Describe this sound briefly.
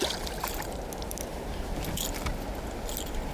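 Water sloshing and splashing beside a small boat as a hooked bream is brought in, with a few short splashes and a steady low rumble underneath.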